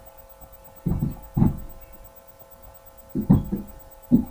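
A blush brush dabbed and swept on the cheek close to the microphone: about four low, muffled thumps, over a steady electrical hum.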